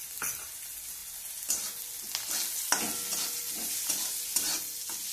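Chopped onion, capsicum and tomato sizzling in a metal kadhai, with a steady frying hiss. From about one and a half seconds in, a metal spatula stirs them, scraping and clicking against the pan.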